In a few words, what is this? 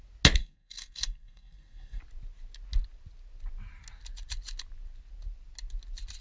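shotgun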